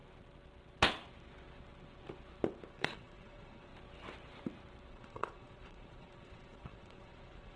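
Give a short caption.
Steel hex key snapping onto the strong side of a neodymium Halbach array in an aluminium tube.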